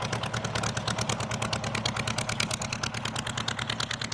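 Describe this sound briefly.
Piston warbird engines running at low power on the taxiway.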